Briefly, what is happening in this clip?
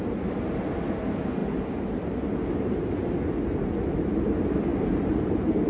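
Blizzard wind blowing in a steady low rumble that grows slowly louder.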